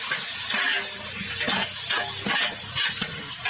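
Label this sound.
frying onions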